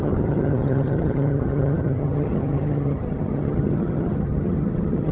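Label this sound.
motorcycle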